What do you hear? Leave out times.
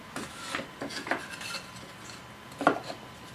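Spalted pecan and mahogany box panels being handled and set into an MDF jig: a scattering of light wooden knocks and scrapes.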